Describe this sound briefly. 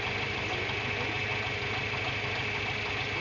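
Tractor engine idling steadily while it powers the lift raising a tractor cab.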